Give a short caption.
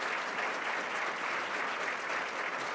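Audience applauding, a steady dense clapping that starts suddenly and holds at an even level.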